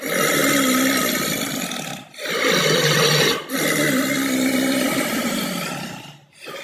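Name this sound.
leopard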